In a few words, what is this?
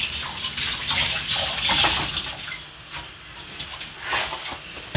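water tap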